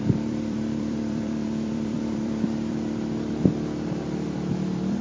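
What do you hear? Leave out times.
A neighbour's pressure washer running steadily as a low engine hum, muffled by a finger held over the microphone.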